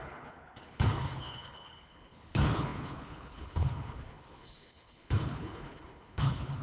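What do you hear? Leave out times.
A volleyball being played in a rally.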